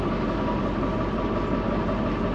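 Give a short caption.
Tow truck's winch drawing in its cable under load as it pulls a stuck SUV, with a steady running drone and a faint whine.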